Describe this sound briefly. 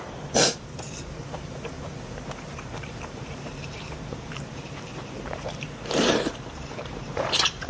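Udon noodles being slurped from a bowl of broth and chewed, in a run of short, irregular slurps.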